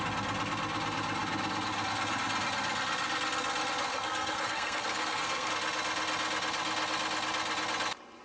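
Detroit Diesel 71-series two-stroke diesel engine running steadily, with a fast, even beat. It has a new injector in a cylinder that had not been firing, but it still smokes, and the owner suspects a bad valve on that cylinder.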